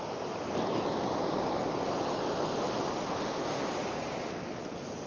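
Ocean surf washing up a sandy beach; a wave surges louder about a second in and then eases off.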